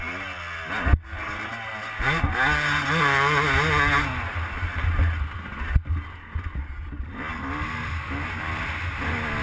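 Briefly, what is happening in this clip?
Yamaha YZ250 two-stroke single-cylinder motocross engine revving up and down repeatedly as the bike is ridden around a dirt track, pitch climbing and dropping through the gears with a few brief dips in level, heard from the rider's helmet.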